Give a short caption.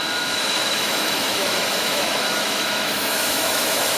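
Fermat WFT 13 CNC table-type horizontal boring machine making a boring cut with through-spindle coolant: a steady machining noise with a thin high whine.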